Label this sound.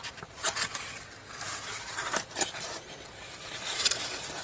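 paper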